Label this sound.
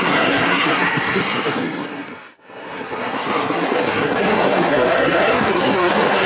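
aircraft engine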